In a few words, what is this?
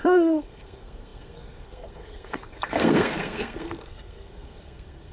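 fish splash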